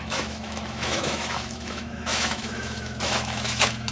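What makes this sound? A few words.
footsteps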